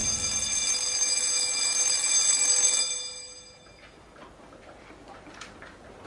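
A bright ringing tone with many overtones starts suddenly, holds for about three seconds and then dies away, followed by faint ticking like a clock.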